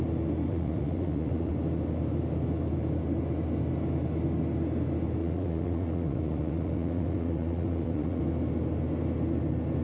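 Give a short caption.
Steady low drone of a Boeing 737-800's CFM56-7B turbofan engines and rushing air, heard from inside the cabin during the climb after takeoff.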